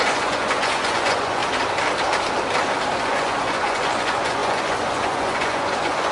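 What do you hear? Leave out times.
Steady rain falling and pouring off the edge of a corrugated roof, an even hiss of water with dripping patter.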